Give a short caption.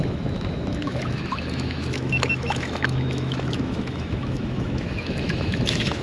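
Water lapping and sloshing around a wader's legs with wind on the microphone, broken by scattered small clicks as metal pliers work at a fish in a landing net.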